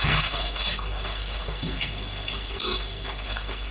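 Chopsticks clicking and scraping against a ceramic bowl while eating, with one sharp click a little under three seconds in.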